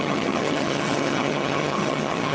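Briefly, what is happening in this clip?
Steady background noise with a faint hiss: room tone, with no distinct events.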